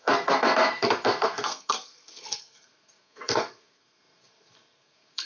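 A plastic measuring scoop digging, scraping and tapping in a canister of powdered slime mix: a quick run of about ten scrapes and taps lasting about a second and a half, then a single knock a couple of seconds later.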